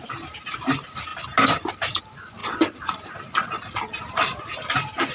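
Close-up eating sounds: wet chewing and lip smacks while fingers squish and mix dal and rice on a steel plate. The sounds come as scattered soft clicks, with one sharp smack or click about one and a half seconds in.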